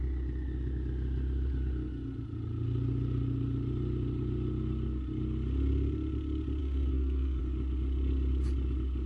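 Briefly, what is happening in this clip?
Ford Focus ST's turbocharged four-cylinder heard through its exhaust, idling steadily.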